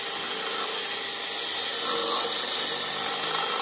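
Electric drill running steadily with a 13/32-inch bit in a headlight housing, the bit being wiggled back and forth to widen the round hole into an oval.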